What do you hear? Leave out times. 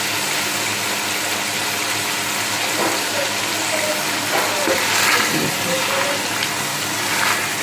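Cubed potatoes and minced beef frying in a metal pot, sizzling steadily while the potatoes are browned in the oil.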